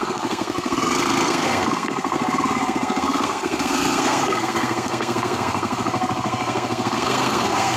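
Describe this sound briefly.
Yamaha WR250R's single-cylinder four-stroke engine, heard on board, running at low to mid revs on a slow trail ride, the revs rising and falling with the throttle.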